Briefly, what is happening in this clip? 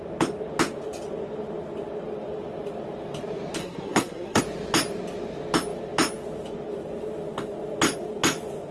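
Hand hammer striking red-hot mild steel on a steel anvil block.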